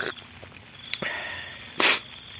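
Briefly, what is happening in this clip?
Night insects, crickets by the sound, trilling in a fast, even, high-pitched pulse that stops and starts in stretches.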